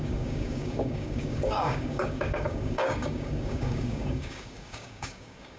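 Cleaver blade scraping scales off a large fish: a run of rasping scrapes and sharp clicks of metal on scales, the loudest a sharp knock a little past two and a half seconds in. A low steady hum underneath fades out about four seconds in.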